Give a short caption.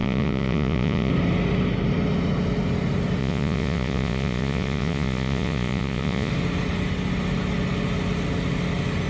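Heavy mining machinery running steadily and loudly: the big diesel engines of a hydraulic mining excavator and haul truck at work.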